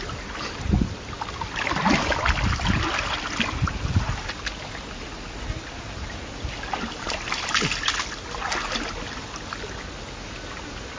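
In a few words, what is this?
water splashing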